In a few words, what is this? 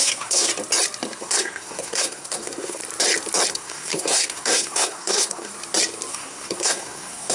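frying pan stirring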